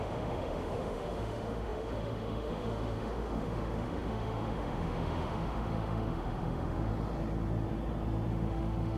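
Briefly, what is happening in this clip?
A small rail bus running along the track, its engine giving a steady drone.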